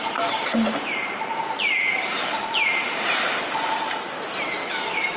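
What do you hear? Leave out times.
Wild birds calling over and over, mostly short chirps that drop sharply in pitch.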